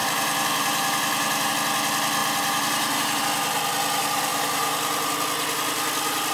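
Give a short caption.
Lamborghini Huracán's V10 engine idling steadily just after being started.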